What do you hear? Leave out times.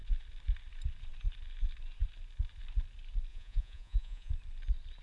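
Mountain bike riding fast on a dirt forest path, heard through a camera mounted on the rider or bike.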